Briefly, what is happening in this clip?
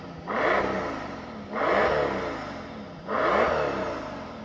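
Mercedes-Benz S65 AMG's twin-turbo V12 being revved while standing.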